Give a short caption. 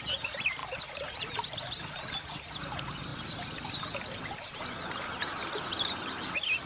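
Many white-eyes (pleci) chirping and twittering together in a dense, continuous stream of short high calls, over the sound of trickling water.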